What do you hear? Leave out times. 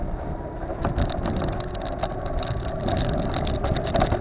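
Custom dual-motor 48 V electric scooter riding along a paved footpath.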